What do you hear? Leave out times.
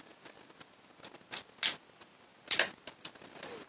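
Ruger GP100 double-action revolver's action being worked by hand: sharp metallic clicks as the hammer is thumbed back and the cylinder turns. A few single clicks come spread apart.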